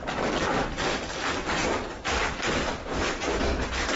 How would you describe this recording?
Old wooden floor and the loud noise it produces, when regularly walking on it. Late night coming home and putting things into place before going to sleep.